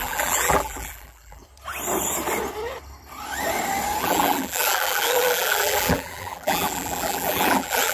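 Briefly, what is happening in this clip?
Several large brushless electric RC cars driving on a dirt jump track: motors whining up and down in pitch as they accelerate and rev, with tyres scrabbling on the dirt and repeated sharp knocks from landings and hits.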